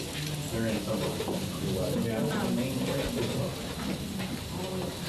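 Food sizzling in a frying pan, a steady hiss.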